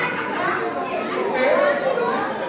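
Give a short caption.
Several people talking at once in overlapping, indistinct conversation as guests greet one another.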